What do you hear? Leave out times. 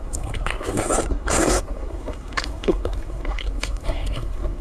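Close-miked eating of hot-and-sour glass noodles and boiled eggs.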